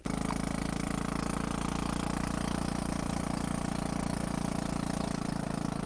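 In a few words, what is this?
engine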